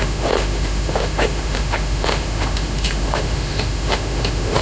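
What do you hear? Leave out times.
Close-miked chewing and wet mouth clicks of a person eating rice with soy-braised pork belly.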